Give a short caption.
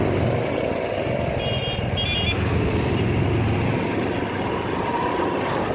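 Motorcycle engine running while the bike is ridden, its low note swelling and easing several times with the throttle.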